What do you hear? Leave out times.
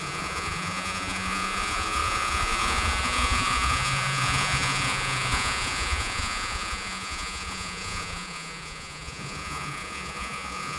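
Go-kart engine heard from on board the kart, its pitch climbing as it accelerates and falling as it slows for corners, several times over.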